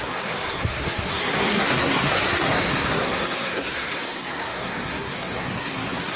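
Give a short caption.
Small waves washing in over sand and rocks at the shoreline, with a steady hiss of surf between them.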